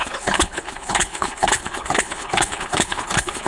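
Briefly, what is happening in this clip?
Stationary diesel water-pump engine with two heavy flywheels, running with a loud, even knock on each firing stroke.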